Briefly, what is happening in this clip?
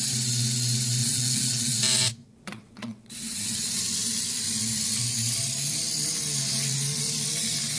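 Small Lego electric motor and gear drivetrain, fitted with a locking differential, whirring as the car's wheels spin on soap-wet glass.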